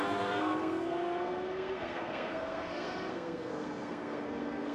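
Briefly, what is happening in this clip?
Endurance-racing superbikes running at high revs around the track, several engines at once, their pitch rising and falling as they pass.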